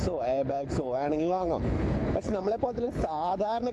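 Mostly a man talking while riding, over the steady running of the TVS Apache RR 310's engine and road and wind noise.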